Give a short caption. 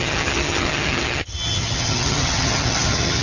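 Road traffic driving through a waterlogged street: engine rumble with a steady wash of water under the wheels.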